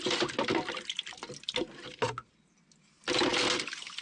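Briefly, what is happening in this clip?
Dishes being washed by hand at a kitchen sink: water running and splashing, with knocks and clatter of dishes and utensils.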